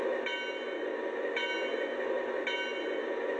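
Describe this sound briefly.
Massoth sound decoder in a garden-scale model of diesel locomotive 251 901, played through its small loudspeaker: a steady diesel engine running sound.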